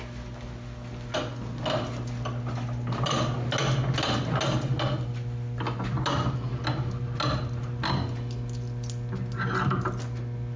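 Scattered clicks, knocks and metal clinks of a mounted half-hull model and its wooden plaque being set into a bench vise and clamped, with a sharper clink near the end.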